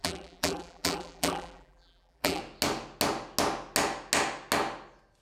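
Small mallet tapping a fitting down into a turned wooden pepper-grinder body to seat it. There are five even taps, about two and a half a second, then a short pause and seven more, each with a brief ringing decay.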